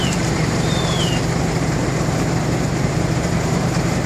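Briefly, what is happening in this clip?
Steady low hum of an idling engine.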